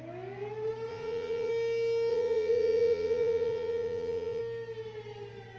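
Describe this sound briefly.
ACA P-15 siren sounding its Attack signal, one full wail.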